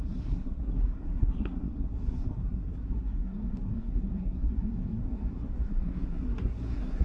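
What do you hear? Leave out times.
Motor vehicle engine running steadily as it drives along a road, over a low rumble.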